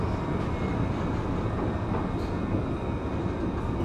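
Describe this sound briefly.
Tram running along the track: steady rolling noise of wheels on rails with scattered clicks over rail joints.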